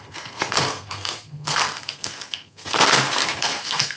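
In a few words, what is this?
paper bag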